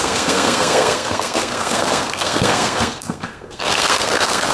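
Clear plastic packaging crinkling and rustling as it is pulled off and handled, with a short lull about three and a half seconds in.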